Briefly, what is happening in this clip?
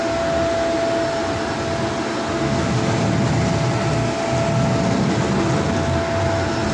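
Vacuum cleaner running steadily: a constant rush of suction with one unchanging whining tone from the motor.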